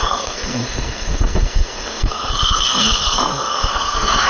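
A steady hiss from dental surgery equipment runs throughout, under muffled bumps and rubbing of the camera against a surgical gown. One sharp click comes a little past two seconds in.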